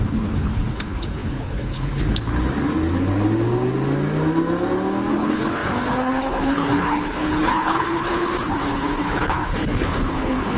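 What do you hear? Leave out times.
Lamborghini Huracán's V10 engine heard from inside the cabin, accelerating hard: the engine note rises in pitch again and again, dropping back at each gear change, between stretches of steadier cruising.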